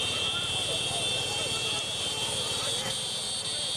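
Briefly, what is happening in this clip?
Men shouting over the engines of a pack of motorcycles riding behind a racing bullock cart, with a steady high horn-like tone held under the shouting.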